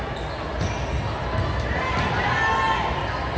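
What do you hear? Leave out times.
Volleyball rally in a large gym: sharp smacks of the ball being hit.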